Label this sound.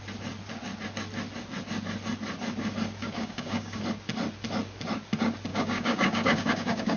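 ballpoint pen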